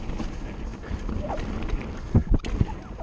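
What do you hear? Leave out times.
Mountain bike descending a dirt trail at speed: tyres rolling over dirt and the bike rattling and clattering over bumps.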